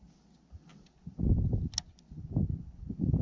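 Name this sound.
handling noise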